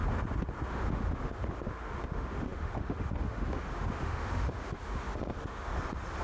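Road and traffic noise from a moving taxi: a steady low rumble with wind buffeting the microphone in many short gusts.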